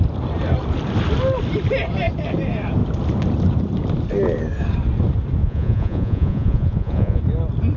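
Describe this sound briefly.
Wind buffeting the microphone in a steady, loud rumble over open water, with a few brief voices in between.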